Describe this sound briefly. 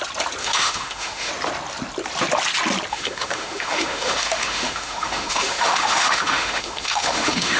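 Shallow muddy water splashing and sloshing as hands and tools work through gravel and mud, with scattered sharp knocks of stones and tools.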